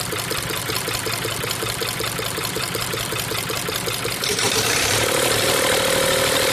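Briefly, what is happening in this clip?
Mitsubishi L3E three-cylinder diesel engine running on test after a full tune-up, revved briefly several times.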